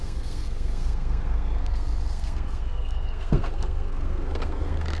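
Steady low rumble of outdoor air and wind on the camera microphone, with one sharp knock a little past halfway through as the SUV's rear door or tailgate is handled.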